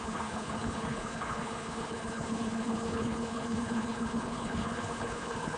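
Servo-driven double-shaft paper slitting rewinder running, winding kraft paper onto its upper and lower shafts: a steady machine hum over an even hiss.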